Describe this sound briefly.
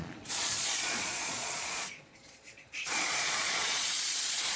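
A few light knocks and clicks.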